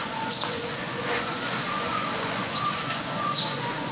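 Birds chirping: many short, high-pitched notes, some sliding sharply downward, with a few lower short calls, over a steady faint outdoor background.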